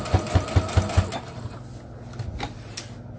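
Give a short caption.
Electric domestic sewing machine stitching at a steady pace.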